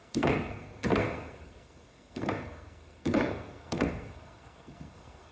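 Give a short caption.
Mallet smashing wet acrylic paint onto a canvas.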